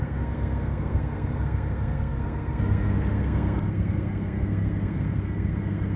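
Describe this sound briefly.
Steady low rumble of a car heard from inside its cabin.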